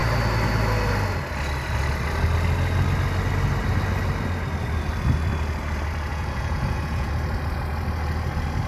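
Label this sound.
tractor engine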